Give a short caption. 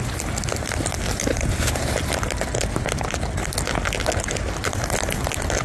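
Sulphur-crested cockatoos cracking sunflower seeds and rummaging with their beaks through a tub of seed mix close by: a dense, continuous crackle of small clicks and husk crunches.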